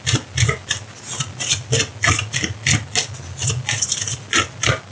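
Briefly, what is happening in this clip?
A deck of oracle cards shuffled by hand.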